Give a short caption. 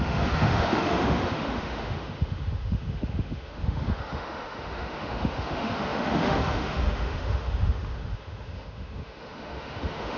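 Small sea waves breaking and washing up a pebble-and-sand beach.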